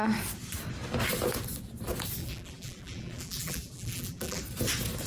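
Sticker sheets being leafed through and handled: faint paper rustling with a few soft taps and clicks.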